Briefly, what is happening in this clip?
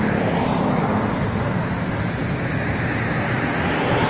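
Road traffic going by steadily, with cars sweeping past one after another.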